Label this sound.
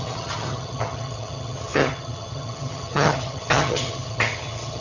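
washing machine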